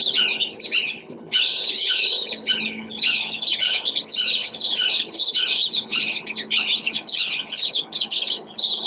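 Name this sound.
songbird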